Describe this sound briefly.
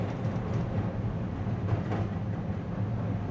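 Elevated rapid-transit train running, heard from aboard.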